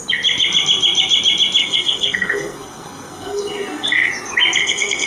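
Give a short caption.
A bird singing.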